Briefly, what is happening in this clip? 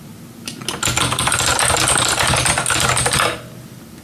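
Fast typing on a computer keyboard.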